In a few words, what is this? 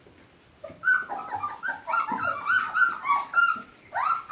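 puppy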